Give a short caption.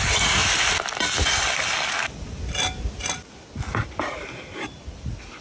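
Food sizzling in a hot cast iron skillet, in two long stretches broken by short gaps.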